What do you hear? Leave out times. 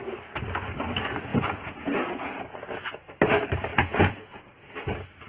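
Cardboard shipping box handled by hand.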